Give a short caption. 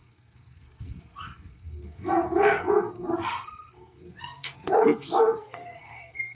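Small 12 V computer fan spinning the magnets of a homemade magnetic stirrer, a faint steady hum with a thin high whine.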